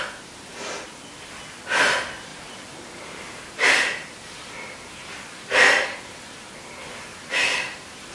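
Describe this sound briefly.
A woman breathing out hard in rhythm with glute-bridge repetitions.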